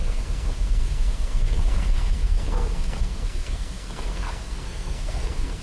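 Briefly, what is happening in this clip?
Water lapping and gurgling against a kayak hull at sea, over a steady low rumble of wind and water on the microphone, with small irregular splashes.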